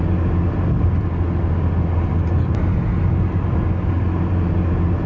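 Steady low drone of a vehicle in motion heard from inside the cabin, with a constant deep hum and a bed of running noise.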